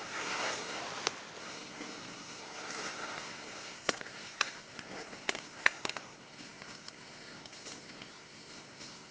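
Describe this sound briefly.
Footsteps pushing through ferns and brush undergrowth, foliage swishing.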